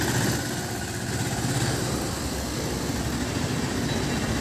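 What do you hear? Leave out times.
Busy road traffic: motorcycles, a small pickup truck and a lorry driving past with their engines running, a steady mix of engine and road noise.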